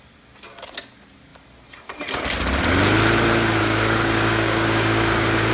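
Briggs & Stratton 300E series 125cc single-cylinder push-mower engine starting about one and a half seconds in, quickly coming up to speed and then running steadily at a constant speed, on its first run since being swapped onto the mower deck.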